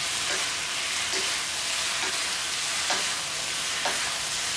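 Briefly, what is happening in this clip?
Battered chicken, peppers and pineapple in sweet and sour sauce sizzling in a hot wok as a wooden spatula stirs and tosses them, the sauce cooking down to coat the pieces.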